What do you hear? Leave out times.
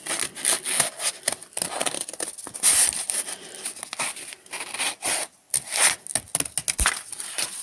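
Metal scissors cutting through several layers of accordion-folded paper in short, irregular snips.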